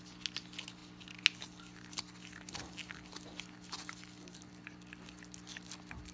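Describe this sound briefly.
A cat licking and lapping at a squeezable treat tube.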